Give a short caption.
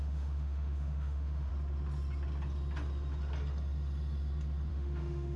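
Excavator's diesel engine running steadily.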